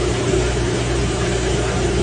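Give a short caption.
Steady mechanical hum with a soft hiss over it, from aquarium equipment running, unchanging throughout.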